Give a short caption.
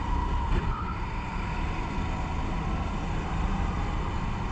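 Kart running at racing speed, heard from its onboard camera: a steady drive whine that rises and falls in pitch as the kart speeds up along the straights and slows for the corners, over a heavy rumble.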